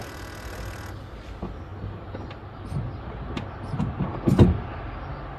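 BMW car engine idling with a steady low rumble, with a few sharp knocks and a louder thump about four seconds in.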